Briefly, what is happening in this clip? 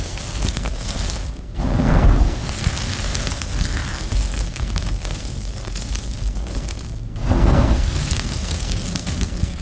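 Dry, crumbled recycled soap chips being scooped, squeezed and crushed in bare hands: a crisp, crackling crunch, broken by a few brief pauses between handfuls.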